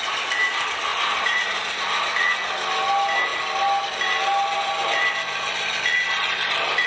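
Model diesel locomotive's sound decoder running, its bell ringing evenly about once a second over a steady engine hum, with the rattle of the model rolling on the track.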